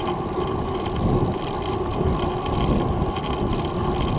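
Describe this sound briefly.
Mountain bike riding on a paved trail, heard through a handlebar-mounted GoPro Hero 2.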